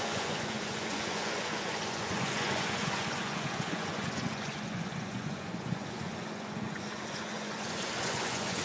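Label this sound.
waves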